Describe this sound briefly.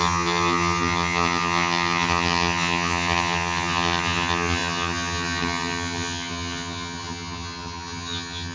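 Tractor diesel engines running under load as a Massey tractor tows a loaded tractor and trolley.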